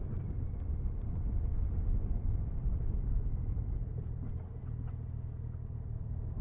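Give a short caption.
2014 Honda Valkyrie's flat-six engine running steadily as the motorcycle cruises at moderate speed.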